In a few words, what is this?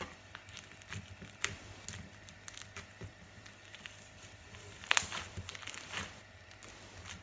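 slime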